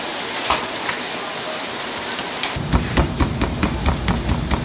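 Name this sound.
dough patting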